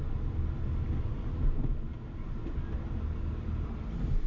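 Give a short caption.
Minibus engine and road noise heard from inside the passenger cabin while driving: a steady low rumble.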